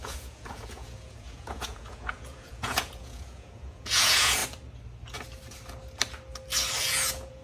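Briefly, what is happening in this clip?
Freshly sharpened Shun kitchen knife slicing through a sheet of paper.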